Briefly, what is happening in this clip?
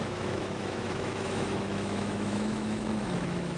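GMC Syclone's turbocharged 4.3-litre V6 heard from inside the cab at speed on a race track, its note mostly steady with a few brief rises and drops in pitch, over steady road and wind noise.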